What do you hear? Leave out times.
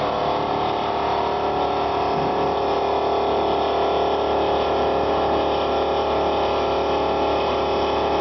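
Automatic big-pot polishing machine running: a steady, even hum and whine from its electric motors and spinning polishing wheel.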